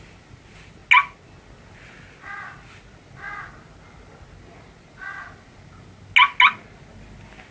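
Crows cawing: a loud short caw about a second in, a few fainter caws after it, and a quick loud pair near the end.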